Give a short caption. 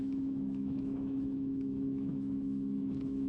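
Electric trolling motor running at a steady speed, a constant hum, over a wash of wind and water noise.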